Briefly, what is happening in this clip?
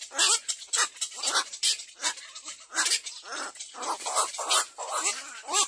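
Black-crowned night heron chicks begging from the parent at the nest.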